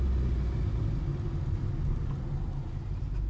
koeln, inside car at traffic light
sounds inside ford fiesta.
recorded june 20th, 2008.
project: "hasenbrot - a private sound diary"